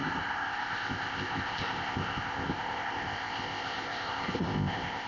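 Kubota DC-105X rice combine harvester running steadily while cutting rice, a steady engine and machinery hum. Wind buffets the microphone in low gusts, strongest about four and a half seconds in.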